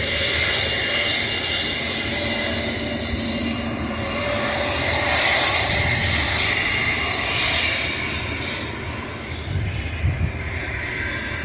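Spirit Airlines Airbus A320neo jet engines at takeoff power as the airliner rolls down the runway: a steady rushing roar with a high whine, loudest about five seconds in. A low rumble grows near the end.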